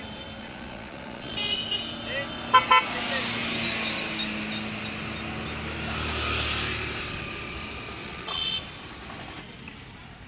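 Two short vehicle-horn toots just before three seconds in. Then a scooter's small engine runs past close by, growing louder to a peak at about six and a half seconds and fading, over background voices.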